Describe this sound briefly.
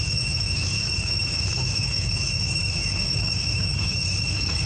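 Insects droning steadily: a constant, unbroken high-pitched whine at one pitch, with a low hum beneath.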